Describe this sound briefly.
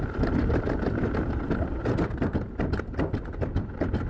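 Summer toboggan sled running down a stainless-steel trough track.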